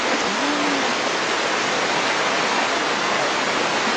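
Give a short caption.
Fast-flowing floodwater rushing steadily across a road.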